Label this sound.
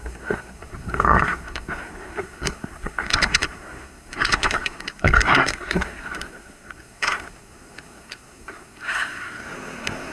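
motorcycle engine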